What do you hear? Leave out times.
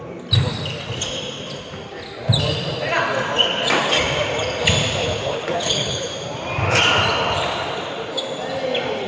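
Badminton doubles rally.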